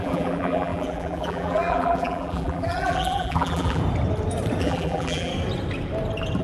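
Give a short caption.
Volleyball play in a large, echoing gymnasium: players' voices calling out and chattering over one another, with repeated sharp thuds of the ball being struck and bouncing on the wooden floor.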